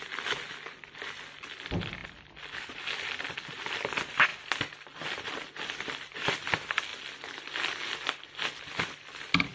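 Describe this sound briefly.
Plastic bubble wrap crinkling and crackling as it is pulled and worked open by hand.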